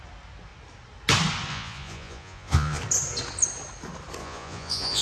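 Two sharp smacks of a volleyball, about a second and a half apart, the second louder, each echoing in the hall. Short high-pitched squeaks follow in the second half.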